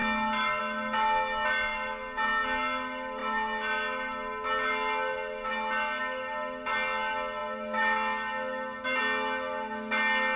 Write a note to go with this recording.
Saturday morning at the square in front of the big church. Sony PCM -D100